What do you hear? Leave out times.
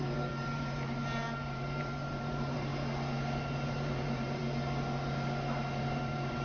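Automatic tool-change CNC wood router running and cutting wooden parts: a steady machine hum with several steady whining tones above it.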